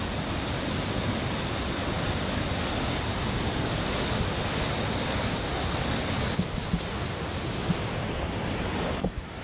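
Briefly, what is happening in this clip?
Whitewater rapids rushing over a rocky drop: a steady, loud rush of white water.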